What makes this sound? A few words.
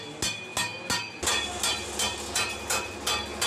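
hammer and chisel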